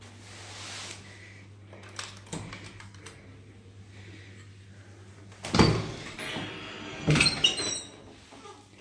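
Old cage elevator's doors being opened by hand: a heavy clunk about six seconds in, then a second rattle of knocks with short high squeaks of the door hardware.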